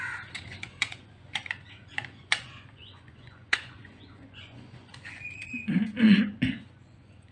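Sharp plastic clicks and taps as the snap-on cover of a plastic remote-control receiver box is handled and pressed back into place, with crows cawing, loudest about six seconds in.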